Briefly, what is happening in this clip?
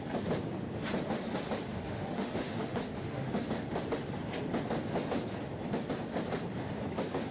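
Fully loaded freight train of covered goods wagons passing close at speed: a steady, loud rumble of steel wheels on rail with a rapid, continuous clickety-clack.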